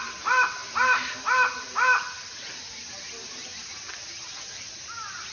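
A bird calling six times in quick succession, about two calls a second, each call rising and then falling in pitch. A fainter single call follows about four and a half seconds in.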